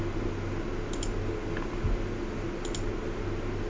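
Two soft computer mouse clicks, each a quick double click-clack, about a second in and again near the three-second mark, over a faint steady hum.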